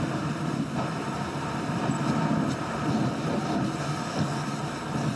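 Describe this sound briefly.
A car's driving noise heard from inside the cabin: steady tyre, road and engine noise while cruising.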